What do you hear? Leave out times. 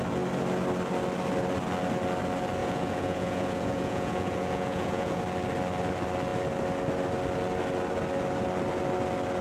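Airboat's engine and large air propeller running loud and steady at speed, a dense drone of many engine tones over rushing air.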